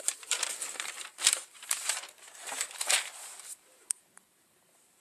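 Paper rustling and crinkling as the pages of a spiral notebook are handled and turned, with a few light taps, stopping about three and a half seconds in.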